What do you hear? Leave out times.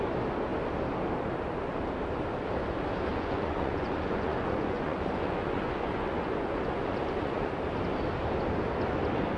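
Ocean surf breaking and washing up the beach: a steady rush of noise with no separate crashes standing out.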